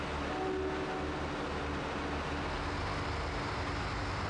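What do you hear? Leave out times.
Trains standing and moving at a station platform, giving a steady, loud mechanical drone with a low rumble that holds through.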